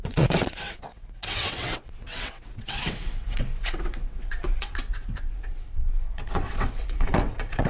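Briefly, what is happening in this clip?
Irregular knocks and clicks as metal plasterboard cavity fixings are set into the wall and screws are driven into them with a Makita 18V cordless driver, the screw drawing each fixing up tight behind the board.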